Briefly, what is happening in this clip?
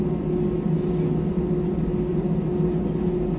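Steady cabin noise of an airliner taxiing, its jet engines giving a constant hum heard from inside the cabin.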